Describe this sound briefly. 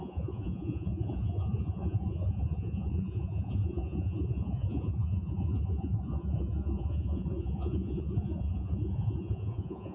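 Steady engine and road rumble heard from inside the cab of a moving vehicle at cruising speed, with scattered light clicks and rattles.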